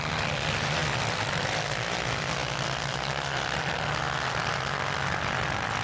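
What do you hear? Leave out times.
Racing quad bikes' engines running and revving on a sand course, a steady engine drone with pitch wavering up and down.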